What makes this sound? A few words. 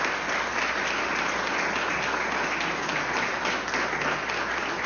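applause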